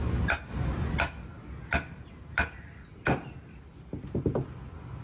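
Fish being chopped on a wooden table: five sharp chopping blows about two-thirds of a second apart, then a few lighter knocks.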